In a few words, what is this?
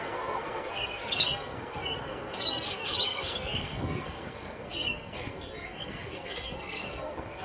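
bird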